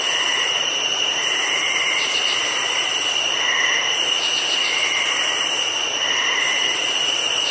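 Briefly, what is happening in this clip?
Insect chorus.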